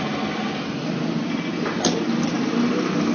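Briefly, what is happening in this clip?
Low, steady room noise.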